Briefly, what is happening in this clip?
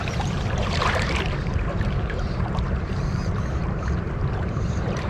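Shallow creek water rushing past a wading angler's legs: a steady low rumble of flowing water.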